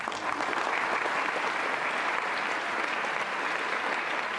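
A large audience of students clapping: the applause breaks out right at the start, builds within about a second, then holds steady and dense.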